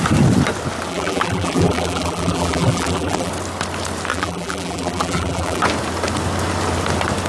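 Raindrops tapping on window glass: scattered separate sharp taps over a soft rain hiss, with a low steady hum underneath from about one and a half seconds in.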